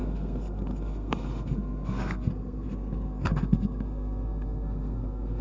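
Fingers handling a small plastic-scaled keychain folding knife close to the microphone: a few light clicks and scratchy rustles, with a cluster of clicks a little past halfway. A steady low hum runs underneath.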